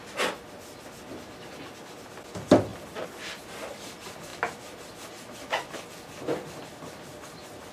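Intermittent scraping and rubbing on wood with a few knocks, the loudest about two and a half seconds in: a hand reamer and fingers working the tuner holes of a mahogany guitar headstock, opening them for press-fit tuners.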